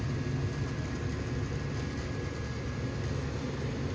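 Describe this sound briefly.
Propane-fired gas furnace running with its row of in-shot burners lit, making a loud, steady low rumble.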